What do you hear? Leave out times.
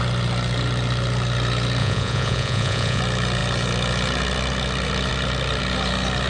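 Farmall Super M tractor's four-cylinder engine running hard under load while pulling a weight sled, a loud steady deep drone.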